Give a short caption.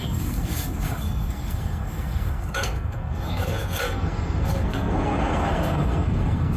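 Scattered metal clinks and taps of hand tools and exhaust pipe being handled, over a steady low hum.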